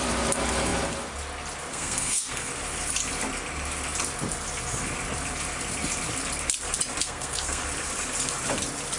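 Water rushing and splashing over a low steady hum, broken by two brief dropouts.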